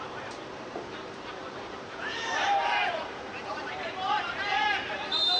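Players shouting on the pitch, then one short, high blast of the referee's whistle near the end, stopping play for a foul.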